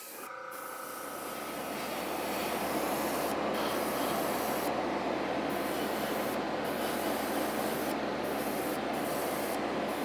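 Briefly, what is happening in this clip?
Iwata Eclipse HP-CS gravity-feed dual-action airbrush spraying olive green paint.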